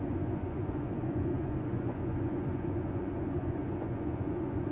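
Steady in-cabin drive noise of an Audi Q5 moving slowly over a dirt track: an even rumble of engine and tyres.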